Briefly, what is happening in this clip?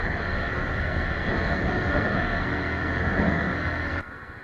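Motorcycle engine running on the road with wind rushing over the microphone.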